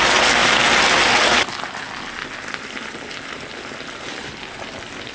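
Braised pork back ribs with cheese sizzling in a hot cast-iron pan. A loud, even sizzle drops abruptly about a second in to a quieter, crackling sizzle.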